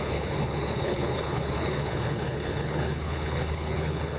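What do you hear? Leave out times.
Light airplane's engine and propeller droning steadily, heard from inside the cabin with a rush of air noise.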